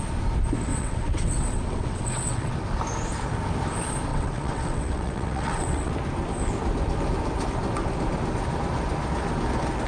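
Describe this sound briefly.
Steady low rumble of vehicle engines idling in a parking lot, with a few light knocks.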